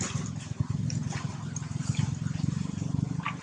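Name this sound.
leaf rustling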